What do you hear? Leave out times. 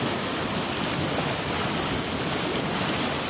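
A small river rushing over stones and through rapids: a steady rush of flowing water.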